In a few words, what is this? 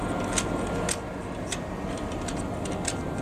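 screwdriver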